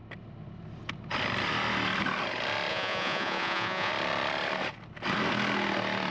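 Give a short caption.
Reciprocating saw cutting through corrugated plastic drain tile.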